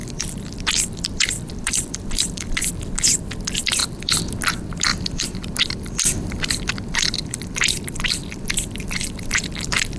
Sound effects > Human sounds and actions
squish comp 09 25
Simple squish sounds. There are 6 clips within this compilation; timestamps are as follows #0:00 -0:24 : Set 1, drier squish, longer runtime #0:26 -0:40 : Set 2, slower, medium pace, longer squishes #0:44 -1:19 : Set 3, longer deep squish, slower at first, gradually increases in speed #1:24 -1:30 : Set 4, rapid, quick squishes but very short runtime (my wrists began hurting) #1:34 -1:52 : Set 5, slower deep squish to begin, medium pace #1:54 -end : Set 6, slower squishes, gradually began speeding up, longerish ** All sounds heard here were recorded by using Tomatoes, water, papertowel, and a piece of rubber (yes it was messy, no I do not like how squished tomato feels between my fingers)